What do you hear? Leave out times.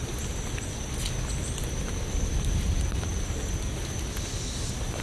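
Light rain dripping on an umbrella and the wet leaves around it, with scattered sharp drop ticks.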